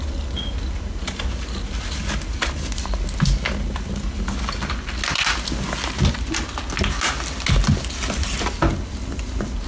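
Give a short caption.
Catnip packet crinkling and crackling in irregular bursts as kittens paw and bite at it.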